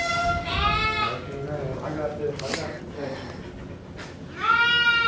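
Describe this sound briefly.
Angora goats bleating in the pens.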